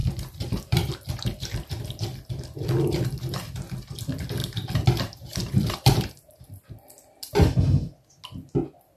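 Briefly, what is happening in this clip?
Wire balloon whisk beating a wet cassava cake batter in a stainless steel bowl: fast, continuous swishing and sloshing with light clinks of the wires against the bowl.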